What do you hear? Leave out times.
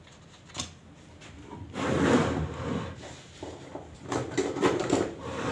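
Rummaging among small parts below a wooden workbench to fetch a ceiling-fan capacitor.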